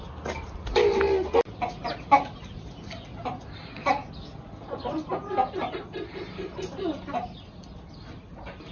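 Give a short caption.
A flock of domestic chickens clucking.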